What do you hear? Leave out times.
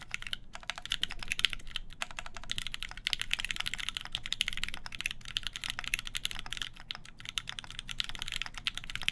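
Steady, fast two-handed typing on an LZ Phase mechanical keyboard with lubed H1 switches, a full carbon-fiber plate and GMK keycaps: a dense, continuous stream of key clacks with only a few brief pauses.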